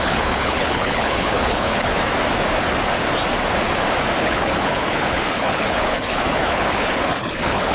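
Jungle ambience: a steady rushing hiss with scattered short, high-pitched chirps from birds or monkeys in the trees, the loudest a quick two-note chirp about seven and a half seconds in.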